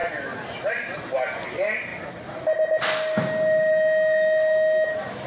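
BMX starting-gate cadence: a voice, then a few quick beeps and a long steady tone of about two seconds. As the long tone starts, the gate drops with a sudden clang and a low thud.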